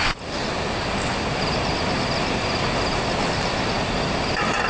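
Night forest ambience: insects chirping faintly over a steady low hiss, with a brief cluster of clicks about four and a half seconds in.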